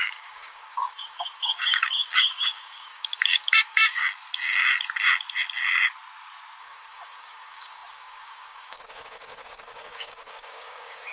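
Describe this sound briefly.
Twittering and buzzy zeh-zeh-zeh calls of southern masked weavers and white-winged widowbirds at a shared colony nest, coming in several chattering bursts over a steady, high, fast-pulsing buzz.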